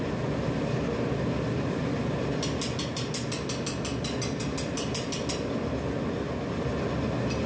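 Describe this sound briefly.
Automatic dental mask making machine running.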